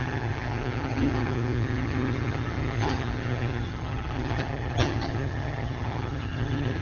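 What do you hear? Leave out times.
Hitachi EX15-2 mini excavator's diesel engine running steadily as the machine swings round and moves on its tracks, with a few sharp knocks.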